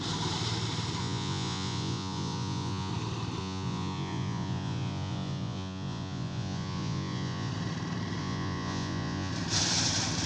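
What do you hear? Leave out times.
Small engine-driven rice thresher running steadily.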